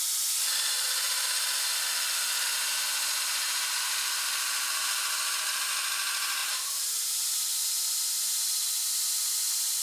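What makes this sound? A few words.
belt grinder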